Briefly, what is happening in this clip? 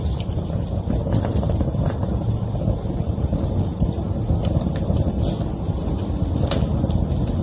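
Wood fire burning: a steady low rumble with scattered crackles and pops.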